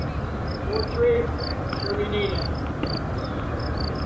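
Steady rhythmic high-pitched chirping, like a cricket, in short pulses often paired, a few a second, over a low outdoor background. A brief distant voice calls out about a second in and again about two seconds in.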